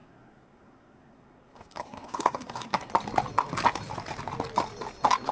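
Horse's hooves clopping on gravel, starting about two seconds in after a quiet stretch, with many quick irregular hoof strikes.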